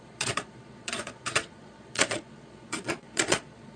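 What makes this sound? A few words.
nail polish bottle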